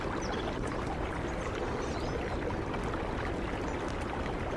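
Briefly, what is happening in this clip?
Steady rush of a mountain river, with a few sharp pops from a crackling campfire.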